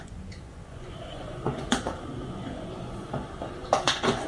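Small scattered clicks and ticks as a knife blade pries the cell-cap strip off a 12 V sealed lead-acid motorcycle battery, the caps coming loose one by one. A quick run of clicks comes near the end.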